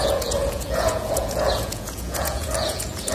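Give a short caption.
A cat chewing and smacking wet cat food close to the microphone.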